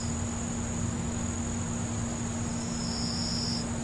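A cricket trilling in two short spells, a brief one at the start and a longer one of about a second near the end, over a steady low hum and hiss.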